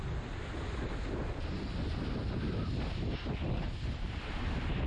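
Wind buffeting the microphone and the rushing spray of a wakeboard carving across the water while being towed, a steady loud noise with no let-up.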